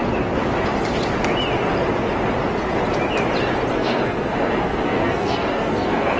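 Steady rushing water noise, with faint short high chirps every second or two.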